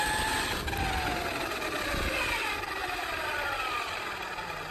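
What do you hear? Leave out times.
Remote-control car's motor and drivetrain whining as it drives on asphalt, the pitch rising and falling with speed, over tyre and road noise.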